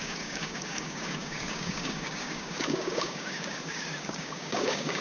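Baitcasting reel being cranked, its retrieve a soft, steady whir with a few faint clicks.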